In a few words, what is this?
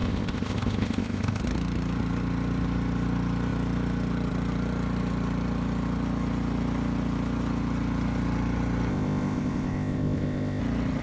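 snowblower engine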